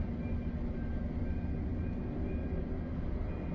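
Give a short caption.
Train running on the rails.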